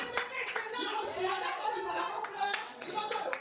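Scattered, irregular hand claps over loud voices.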